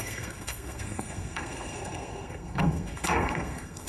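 Two sharp knocks, about half a second apart with the second louder, from a wooden rabbit-hutch door and its metal slide latch being handled.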